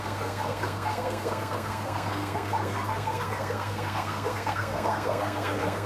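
Aquarium water circulation: the pump and filter return keep water bubbling and trickling, over a steady low hum from the pump.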